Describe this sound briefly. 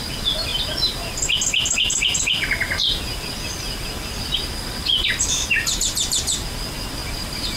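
Songbirds chirping and trilling in short, scattered calls, over a steady high-pitched whine.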